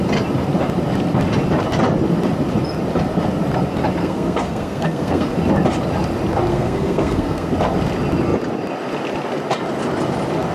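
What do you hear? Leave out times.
Passenger carriage of a train running on jointed track, heard close from an open window: a steady rumble with repeated clickety-clack of the wheels over rail joints.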